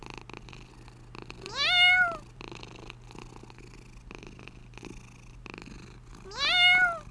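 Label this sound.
cat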